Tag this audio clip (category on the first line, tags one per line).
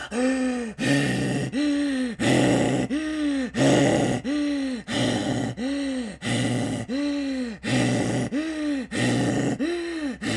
Sound effects > Human sounds and actions
Blue-Snowball
breath
gasp